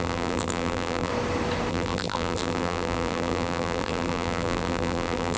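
Graphics card cooling fan of an EVGA GTX 550 Ti running steadily at 60% speed, a whir with a steady hum. A few sharp clicks come through it, the loudest pair about two seconds in, as the fan speed is being set to 70%.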